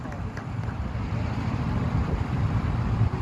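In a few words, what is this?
applause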